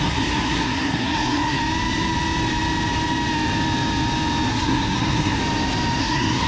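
Brushless motors and ducted propellers of a GEPRC CineLog35 cinewhoop quadcopter, recorded from on board, holding a steady high hum over a rush of propeller wash. The pitch rises slightly near the end as the throttle changes.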